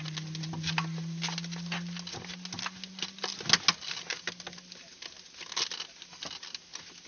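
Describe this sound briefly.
Rustling, clicking and scraping as things are handled inside a stopped race car's cockpit.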